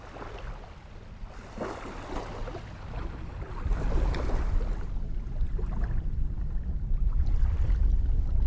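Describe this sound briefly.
Small waves lapping at the shoreline under a light wind.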